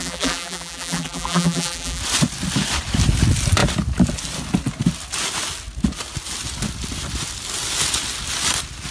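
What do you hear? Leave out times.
Plastic wrapping crinkling and rustling, with scattered cardboard-box scrapes and light knocks, as a wrapped earth-auger powerhead is lifted out of its box and unwrapped.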